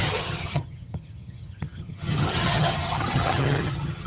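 Plastic reptile rack tubs being slid along their shelves, a rough scraping rub heard twice, with a sharp knock about a second in and a few faint clicks between.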